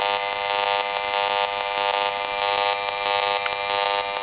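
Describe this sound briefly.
An HF meter's loudspeaker gives a steady, loud, rasping buzz: the audio rendering of the pulsed radio signal from a cordless phone system's base station, switched back on. The buzz means a strong pulsed high-frequency field is present.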